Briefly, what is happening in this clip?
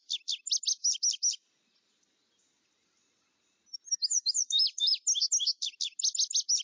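Male indigo bunting singing.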